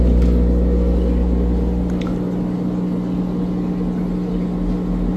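Steady hum and water bubbling of an aquarium's pump and filter, with a low rumble underneath that drops away about halfway through.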